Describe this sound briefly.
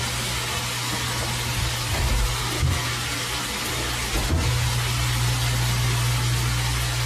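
Marinated boneless chicken thigh pieces sizzling steadily in oil in a stainless steel pan, over a steady low hum.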